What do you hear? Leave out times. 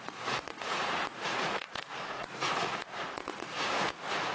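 Fireworks display: aerial shells and crackling stars going off in a rapid, irregular run of sharp bangs and crackles over a steady hiss, without a break.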